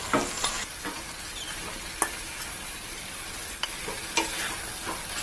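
Onion, capsicum and sauce sizzling faintly in a frying pan, with a few light knocks as cut idli pieces are dropped in and moved with a wooden spatula.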